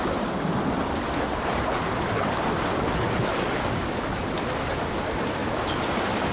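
Sea waves washing against the boulders of a rock jetty, with wind buffeting the microphone: a steady rushing noise.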